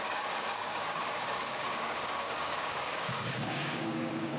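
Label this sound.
race car engine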